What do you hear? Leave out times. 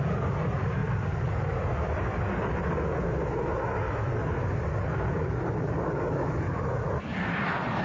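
Twin Tumansky R-15 turbojets of a MiG-25 jet fighter flying low past, a steady deep rumble.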